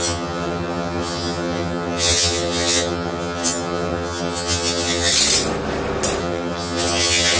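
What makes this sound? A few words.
coins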